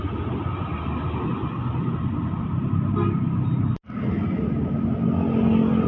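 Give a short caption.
Road traffic with light diesel trucks passing close by.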